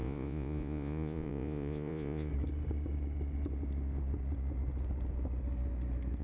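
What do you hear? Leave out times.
Motorcycle engine running at highway speed under wind rush.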